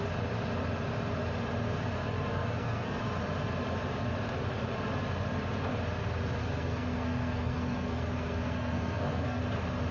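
Hitachi ZX210 hydraulic excavator's diesel engine running steadily under load as the machine works its arm and bucket. A steady higher tone joins the drone about six and a half seconds in.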